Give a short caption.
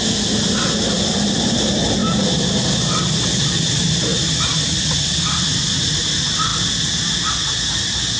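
Steady insect chorus: several high, shrill tones held without a break.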